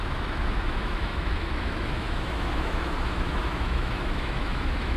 strassen- und bahnverkehr am stärksten befahrenen platz von köln - aufnahme: morgens
soundmap nrw: